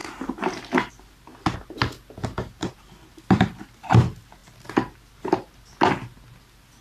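Irregular plastic clicks, knocks and rattles, about a dozen of them, as hands handle the casing of a 1982 Hitachi CV-7405 Stowaway Mk1 cylinder vacuum cleaner. The loudest knock comes about halfway through. The cleaner's motor is not running.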